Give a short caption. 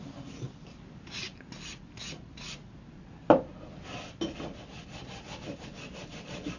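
Hand-sanding rust off an old steel tool blade with an abrasive on a wooden block.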